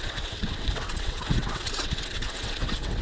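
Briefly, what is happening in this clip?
Mountain bike ridden over packed snow: the tyres crunch and rumble on the snow.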